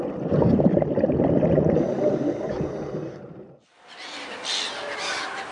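A loud, low rushing noise for about four seconds stops abruptly. After that come repeated harsh, high calls of seagulls.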